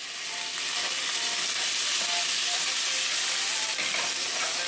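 Chicken feet frying in hot oil in a wok, a steady sizzle, with a wooden spatula stirring them and knocking faintly against the pan about four seconds in.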